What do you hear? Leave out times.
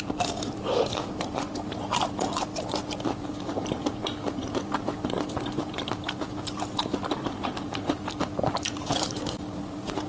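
Close-miked biting and chewing of pink-coated ice cream bars, the hard coating crackling and crunching in many small snaps.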